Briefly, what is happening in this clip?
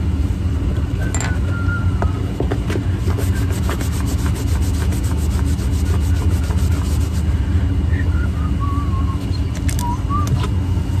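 Hand rubbing and brushing on a leather shoe, a continuous scratchy texture of short strokes with a few light clicks, over a steady low hum.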